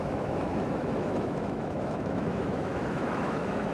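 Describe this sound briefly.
Steady rush of wind buffeting the microphone together with road and engine noise, recorded from an open-top MG T-type sports car on the move.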